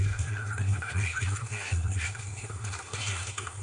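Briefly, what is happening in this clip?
Plarail battery-powered toy train whirring and rattling around a loop of plastic track, with a steady low motor hum. The whirr grows louder and fainter several times as the train passes near and goes round the far side.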